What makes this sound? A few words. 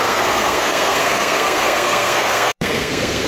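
stream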